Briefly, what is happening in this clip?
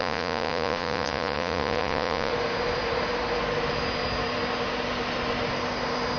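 East Coast Class 91 electric locomotive and its train drawing in at a platform: a steady electric drone with a low hum, growing gradually louder as the locomotive comes near.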